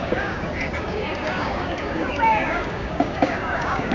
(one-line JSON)
{"title": "Washington Park, South Doctor Martin Luther King Junior Drive, Chicago, IL, USA - drums at end of parade route", "date": "2013-08-10 15:15:00", "description": "Walking the after the Bud Biliken Day parade. Listening to the drums of high school students.", "latitude": "41.79", "longitude": "-87.61", "altitude": "185", "timezone": "America/Chicago"}